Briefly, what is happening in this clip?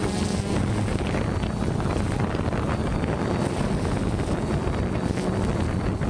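Quadcopter drone's motors and propellers running with a steady hum, heard from the camera on board, mixed with wind rushing over the microphone.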